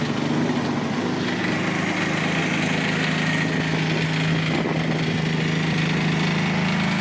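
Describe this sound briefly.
Kubota G1800 garden tractor's three-cylinder diesel engine running steadily at high throttle just after a cold start at around freezing. The throttle was left all the way up because water had frozen in the throttle cable.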